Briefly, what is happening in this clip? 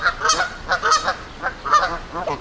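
Canada geese honking in short repeated calls.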